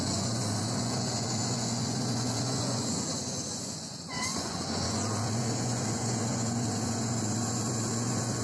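Off-road trial truck's engine running hard under load at a steady pitch, easing off for a moment near the middle and then pulling again. A short high squeal sounds during the lull.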